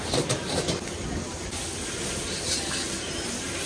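Metal ladle and spatula scraping and clanking against a wok while stir-frying rice, with a steady rushing noise from the gas burner and frying underneath. The clanking strokes come in a quick cluster during the first second, then ease off while the steady noise carries on.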